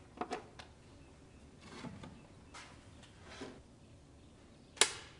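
Hands handling small parts and wiring: a few light clicks about half a second in, two soft rustles, then one sharp click near the end, the loudest sound here.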